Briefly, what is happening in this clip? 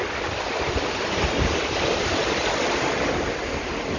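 Sea surf washing onto a sandy beach.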